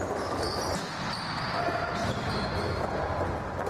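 Box lacrosse game noise on an indoor floor: a dense clatter of sticks, ball and players' feet, with many short high squeaks.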